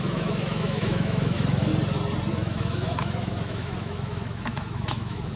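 Steady low engine hum, like a motor vehicle running at a distance, over an even background hiss, with a few sharp clicks about three seconds in and twice near five seconds.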